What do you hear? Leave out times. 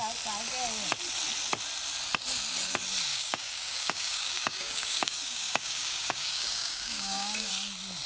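Pirandai (veldt grape) stems frying with dried red chillies in oil in an iron kadai, sizzling steadily as a metal spatula stirs them.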